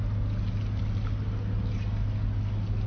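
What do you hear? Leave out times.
A long knife sawing through a marlin's scaly skin and flesh.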